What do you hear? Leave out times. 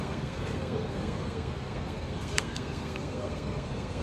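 Steady city ambience: a low hum of traffic and the city.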